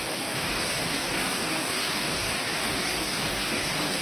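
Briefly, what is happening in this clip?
A waterfall and the rocky stream below it, water pouring and rushing in a steady, unbroken sound.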